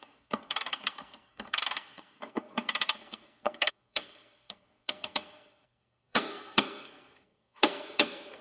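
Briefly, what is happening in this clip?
Hand ratchet wrench clicking in short bursts while bolts under the car are tightened.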